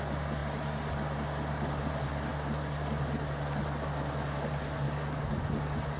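A paddlewheel boat's motor running with a steady low hum. Wind buffets the microphone near the end.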